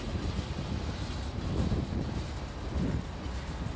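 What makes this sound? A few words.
freight train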